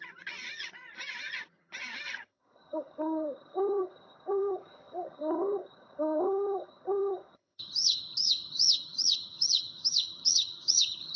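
A quick run of honking bird calls, then an owl hooting: a steady series of short, low hoots lasting about five seconds. Near the end, chicks peep rapidly and loudly, about four high peeps a second.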